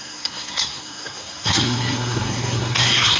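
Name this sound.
garage door opener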